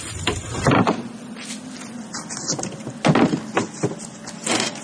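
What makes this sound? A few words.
wooden boards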